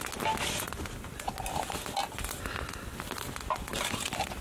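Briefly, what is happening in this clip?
Metal spoon clinking and scraping in a small metal cook pot as food is stirred.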